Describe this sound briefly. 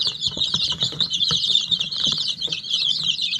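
A brood of young chicks peeping continuously, many high thin peeps overlapping into a steady chorus.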